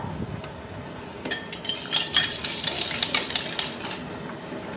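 Metal ladle stirring thick corn soup in a stainless steel saucepan, scraping and clinking against the pot. The clinks stop about four seconds in.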